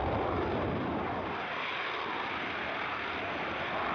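A single-engine F-35 Lightning II stealth fighter's jet engine during takeoff and climb-out, heard as a steady rushing noise.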